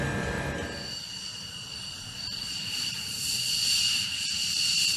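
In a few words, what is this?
jet engine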